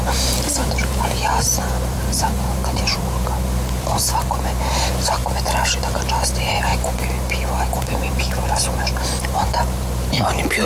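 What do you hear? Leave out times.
A hushed, whispered conversation between two women, over a steady low hum.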